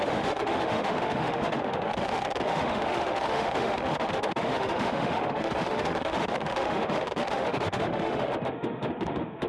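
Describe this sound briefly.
Dense, continuous barrage of exploding fireworks, very loud.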